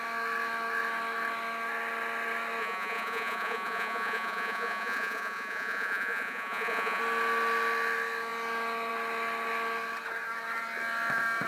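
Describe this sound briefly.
Heat gun running with a steady fan-motor whine and rush of air, used to warm and soften the vinyl seat cover so it can be stretched.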